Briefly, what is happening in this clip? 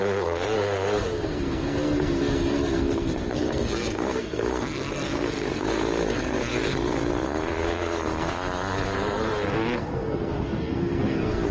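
Vintage race car engine running hard, its pitch rising and falling again and again as it revs up through the gears and drops back for corners.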